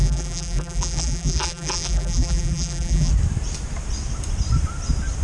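Birds chirping over and over, high and thin, over a low rumble of wind on the microphone, with a couple of sharp clicks about one and a half seconds in.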